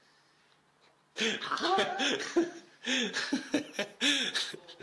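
A person laughing loudly in a run of short bursts, starting about one and a half seconds in.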